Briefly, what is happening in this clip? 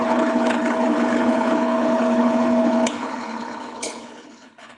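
Milling machine spindle running a number two center drill at about 1500 RPM while it centre-drills punched marks in a metal block, a steady machine whine with a lower hum. A few light clicks come first.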